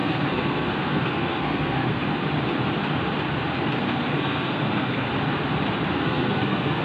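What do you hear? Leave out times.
Steady rushing background noise, even throughout, with no distinct events standing out.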